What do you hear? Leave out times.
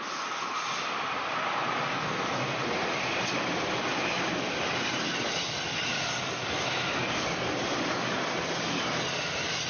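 JR Kyushu 811-series eight-car electric train passing on a curve, the wheels running over the rails with bouts of high squeal.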